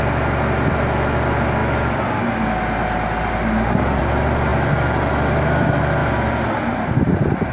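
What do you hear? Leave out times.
Engine of a hydraulic boat-lift tractor running steadily.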